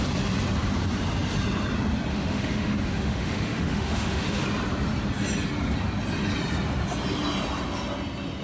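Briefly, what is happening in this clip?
Florida East Coast double-stack intermodal freight train rolling past, its wheels running on the rail.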